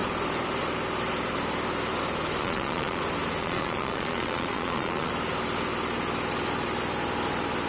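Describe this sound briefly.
Hammer-mill feed grinder, belt-driven by a single-cylinder horizontal diesel engine, running steadily under load as corn cobs are fed in and ground to meal. The loud, even grinding noise and the engine beat go on without change.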